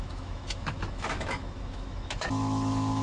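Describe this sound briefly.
A motor vehicle sounds nearby: a steady low hum with scattered clicks and knocks.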